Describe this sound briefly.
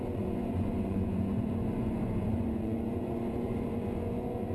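BMW E36 M3's 3.0-litre straight-six running hard under load, heard from inside the cabin over road and tyre noise. The pitch climbs slowly.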